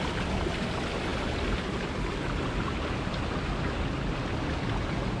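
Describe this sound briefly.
Steady rushing of river water pouring through a narrow rock channel at a low waterfall.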